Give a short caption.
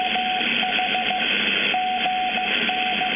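Morse code from the French Navy shortwave station FAV22 on 6825 kHz, heard through a software-defined radio receiver. A single mid-pitched beep is keyed rapidly in dots and dashes, with short pauses between groups, over a steady hiss of shortwave static.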